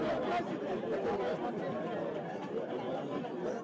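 Speech amid crowd chatter: a man talking while several other voices talk over one another.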